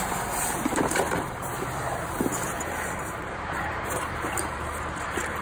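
Small tools and cords being rummaged through in a cardboard box, with a few sharp knocks and rattles about a second in and again near the middle, over a steady background noise.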